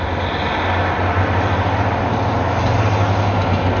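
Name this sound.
train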